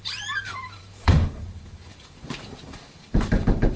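A brief high squeak, then a single loud slam of a door about a second in. Near the end comes a quick run of knuckle knocks on a door, about eight in under a second.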